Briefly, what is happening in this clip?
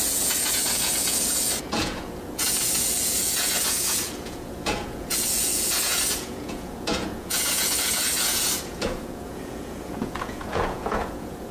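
Aerosol cooking-oil spray hissing in four bursts.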